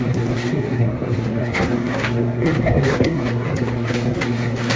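Limited express train running, heard from inside the passenger car: a steady low rumble, with irregular sharp clicks of the wheels over rail joints, the sharpest near the end.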